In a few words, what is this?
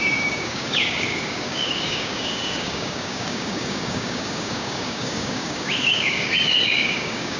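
songbird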